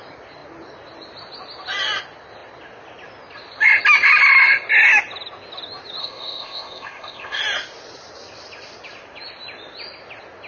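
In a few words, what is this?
junglefowl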